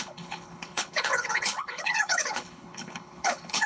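Chef's knife dicing bell pepper on a plastic cutting board: scattered sharp chops, with a quick run of several near the end. A brief wordless voice sound comes in the middle.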